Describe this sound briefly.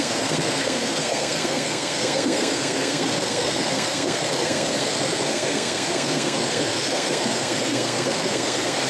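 River water rushing and flowing steadily, an even unbroken noise.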